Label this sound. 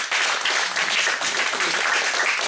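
applause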